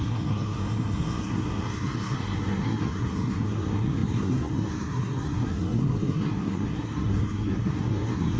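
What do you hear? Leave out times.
Steady low rumble of a Sany SY140 excavator's diesel engine working, mixed with the rush of flowing river water.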